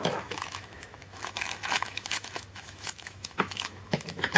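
Thin clear plastic bag crinkling and rustling in a hand, in irregular short crackles.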